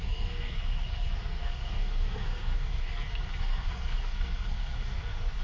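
Shallow creek water running around an RC rock crawler truck as it creeps through, heard as a steady low rumble with faint thin tones coming and going above it.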